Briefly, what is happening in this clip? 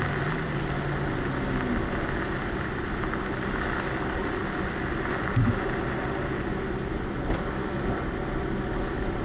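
Steady hum and hiss of idling police SUVs, with a few short knocks.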